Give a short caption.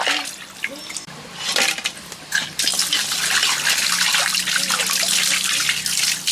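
Water pouring and splashing into a clay bowl over whole climbing perch as they are rinsed and scrubbed by hand. The pouring stops briefly a few times in the later part.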